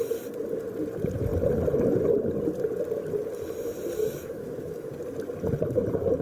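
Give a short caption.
Muffled underwater sound heard through a camera housing.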